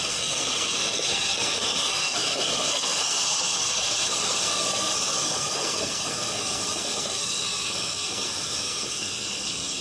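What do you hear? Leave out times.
A 1/6-scale radio-controlled Kübelwagen model driving over grass.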